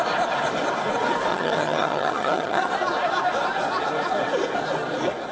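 A crowded chamber of MPs laughing together, with murmured chatter, in reaction to a joke. The laughter eases off slightly toward the end.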